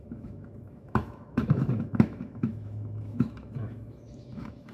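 A plastic DIN-rail module being pushed and worked onto its mounting rail by hand, giving a string of sharp clicks and knocks, about six of them. Its clip is stiff and has not yet snapped into place.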